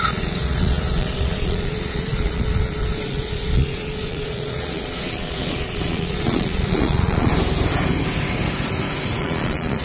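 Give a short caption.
Pressure washer jet spraying water onto a car's painted bodywork and wheel, rinsing off foam.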